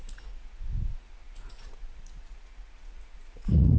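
A few faint computer keyboard key clicks, with a soft low, muffled sound near the end.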